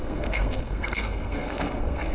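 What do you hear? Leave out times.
Crisp tandoori roti bitten and chewed close to the microphone: many sharp crunches and crackles, some louder than others.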